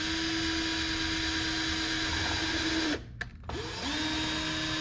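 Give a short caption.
Cordless drill pre-drilling pilot holes through a wooden roof board into the sides of a bird feeder. It runs in four spells, two pairs.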